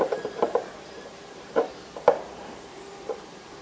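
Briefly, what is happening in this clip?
Light clicks and taps of small objects being handled over a wooden table: tweezers, a dried beetle specimen and a silicone tube.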